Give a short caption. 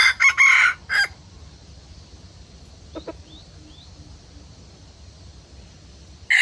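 Junglefowl roosters crowing.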